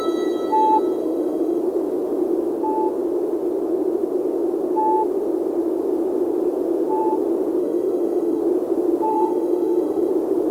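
A steady droning noise with a short high beep repeating about every two seconds.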